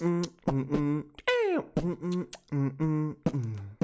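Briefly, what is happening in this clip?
Video-ad soundtrack.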